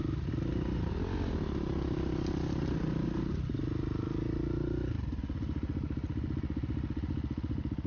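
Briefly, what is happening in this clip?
KTM 350 EXC-F single-cylinder four-stroke dirt bike engine running on the trail, its revs rising and falling with the throttle.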